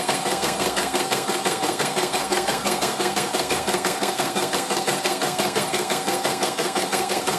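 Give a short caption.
CNY E900 computerized embroidery machine stitching out a design: a rapid, even needle clatter over the steady hum of its motor.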